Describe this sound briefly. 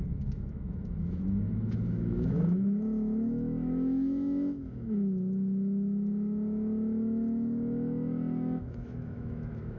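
A 2017 Toyota Tacoma engine fitted with a K&N Blackhawk cold air intake, heard from inside the cab while driving.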